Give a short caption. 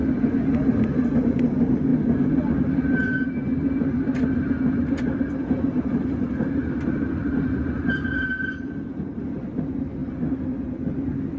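San Francisco cable car running downhill on the California Street line.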